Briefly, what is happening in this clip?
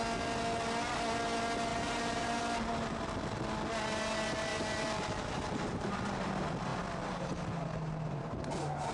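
A Honda Challenge H4 race car's four-cylinder engine at racing revs, heard from inside the cockpit.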